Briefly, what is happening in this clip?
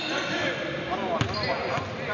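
Live basketball play on a hardwood gym floor: a basketball being dribbled and bouncing, many short high-pitched sneaker squeaks, and players' voices calling out on the court.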